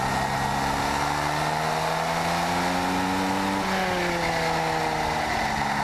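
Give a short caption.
Swissauto 250 two-stroke twin kart engine at racing speed, heard from on board the kart. Its pitch climbs and drops several times as it revs up and comes off the throttle.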